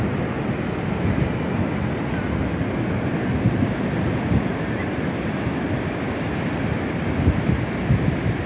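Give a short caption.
Ocean surf breaking and washing up a sandy beach in a steady rush.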